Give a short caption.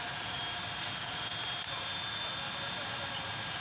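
Steady machine-like rumble and hiss.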